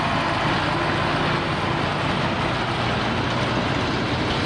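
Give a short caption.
Small narrow-gauge diesel field-railway locomotive running steadily as it hauls a long train of loaded peat wagons past.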